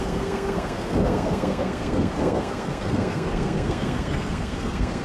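Steady heavy rain with a roll of thunder rumbling through it from about a second in.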